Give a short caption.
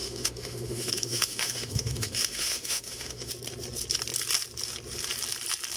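Plastic bubble wrap around bars of soap crinkling and crackling as hands work it loose, an irregular run of rustles and small snaps.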